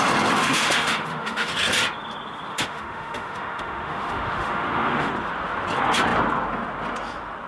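A metal mesh garden chair being moved and set down on paving, with scuffing and one sharp knock a little under three seconds in, then scuffs and rustling as someone climbs onto the chair and a tall bicycle. Wind noise on the microphone swells around six seconds in.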